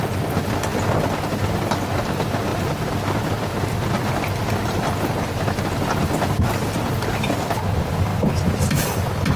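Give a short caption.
Steady rain falling on a truck camper's shell and windows, heard from inside. A few sharp taps and clicks stand out over it.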